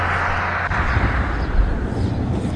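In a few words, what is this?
vehicle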